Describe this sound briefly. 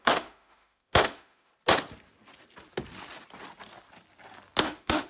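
Pistol shots in a competition course of fire: about eleven sharp reports in irregular strings.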